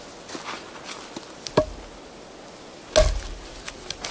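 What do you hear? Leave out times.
Skrama bush knife chopping into a small wooden log.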